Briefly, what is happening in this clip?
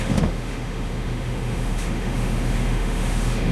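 Storm wind and rain heard from inside a car cabin.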